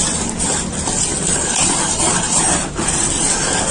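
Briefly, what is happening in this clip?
Wire whisk beating a thick gram-flour and rice-flour batter in a steel bowl: wet stirring with sharp clinks of the whisk against the bowl.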